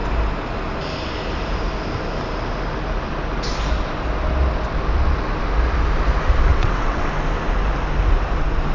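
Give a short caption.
Jet airliner engines making a loud, deep, fluctuating rumble, with two sharp clicks along the way.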